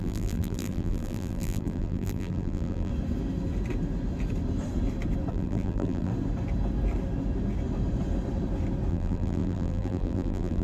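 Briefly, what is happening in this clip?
Freight train rolling past: a steady low rumble of the cars on the rails with scattered sharp clicks from the wheels, heard from inside a car.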